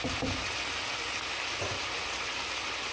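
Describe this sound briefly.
Mixed vegetables sizzling in a nonstick frying pan as they are stir-fried with a spatula: a steady hiss with a few light scrapes and taps of the spatula against the pan.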